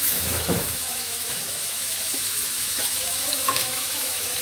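Diced tomatoes, onions and garlic sizzling in hot oil in a frying pan, a steady frying hiss. A short louder knock comes under a second in and a small click later on.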